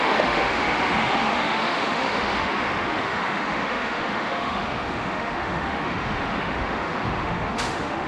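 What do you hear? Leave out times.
Steady roar of airport apron noise from jet aircraft and ground equipment.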